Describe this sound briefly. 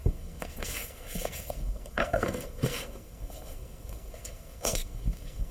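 Cardboard packaging and paper being handled during unboxing: scattered swishes of card and paper sliding and rustling, with small taps and clicks.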